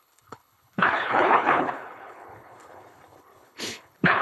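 Two rifle shots about three seconds apart, the first about a second in and the second near the end. Each rolls away in a long echo off the hillsides. A brief sharp hiss comes just before the second shot.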